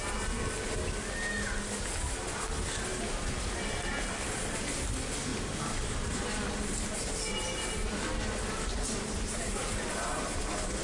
Venise, Italie - Vespera
Angelus bells in Venezia. Walking around San Rocco & San Pantalon one can hear the sound of bells differently colored by the size & configuration of each little street but also a strange acoustic phenomenon wich is the permanence of a certain range of frequencies (around 400/500Hz) all along the walk. It feels like the whole space is saturated by this tone.